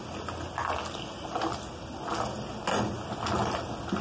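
Spatula stirring pasta in sauce and scraping the bottom of an aluminium pot, in irregular strokes about every half second.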